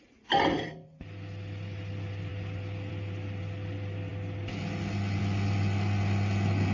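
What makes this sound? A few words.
microwave oven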